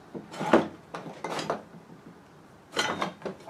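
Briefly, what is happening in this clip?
Scattered knocks and clanks of metal being handled at a workbench.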